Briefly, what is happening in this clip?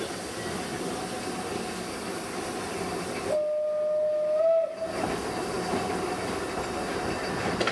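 Narrow-gauge steam locomotive hissing steam.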